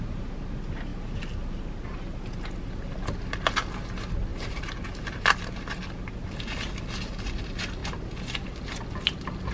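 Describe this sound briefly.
Kimbap being rolled by hand on a wooden cutting board: the dry laver sheet rustles and rubs under the hands, with occasional light knocks.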